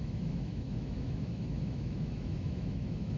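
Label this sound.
airplane cabin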